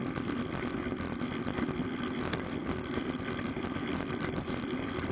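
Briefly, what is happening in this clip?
Steady rushing wind and road noise of a road bicycle in motion, unbroken throughout.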